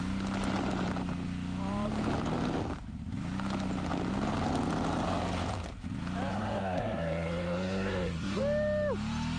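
Vehicle engine revving up and down again and again as a bogged vehicle is worked free. A second, higher whine rises in partway through, slides slowly down and cuts off.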